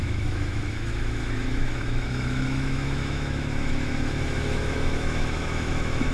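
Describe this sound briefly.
Quad bike (ATV) engine running under way on a dirt track, its note stepping up and down several times with throttle and gear changes.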